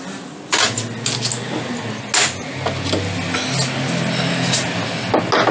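Sharp metallic clinks and knocks of steel lathe parts being handled: one about a second in, the loudest about halfway through, and a quick pair near the end, with fainter ticks between.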